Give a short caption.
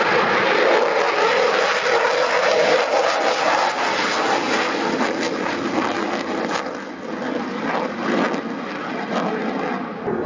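Eurofighter Typhoon's twin EJ200 turbofans at high power in display flight: a loud, continuous jet roar with crackle.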